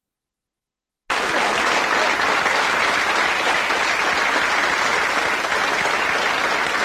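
Studio audience applauding, a steady dense clapping that cuts in suddenly after about a second and a half of silence.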